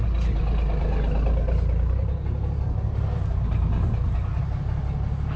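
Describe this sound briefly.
Vehicle engine idling steadily, a low, even running sound.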